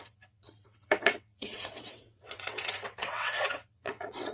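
Parts of a dismantled CPU cooler (plastic fan impeller, plastic frame and clips, finned metal heatsink) knocking and scraping as they are picked up and set down again on a wooden tabletop: a run of sharp knocks and short clattering slides.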